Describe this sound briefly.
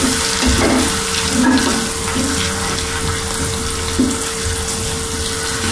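Onions, green chillies and red chilli paste sizzling in hot mustard oil in an aluminium pot, with a slotted metal spatula scraping and clicking against the pot as it stirs.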